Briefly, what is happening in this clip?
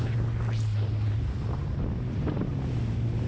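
Yamaha VX Cruiser jet ski's engine running with a steady low drone, under wind buffeting the microphone and the splash and hiss of spray as the hull rides through rough chop.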